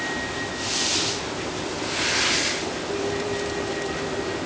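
Green coffee beans pouring from a burlap sack into a metal bin: a rushing hiss that comes in two surges, about a second in and again around two seconds, over a steady background hum.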